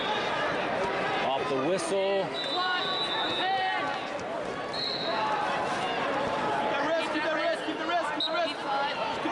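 Arena crowd and coaches yelling and cheering through a high school wrestling bout, many voices overlapping, with a few short high squeaks mixed in.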